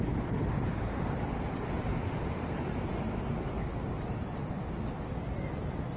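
Steady street traffic noise from a busy city road.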